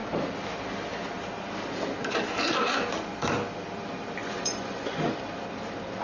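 Leather work gloves rub and scrape while a heated ball bearing is worked onto a steel motor rotor shaft as a shrink fit. There is one sharp metallic click about three seconds in.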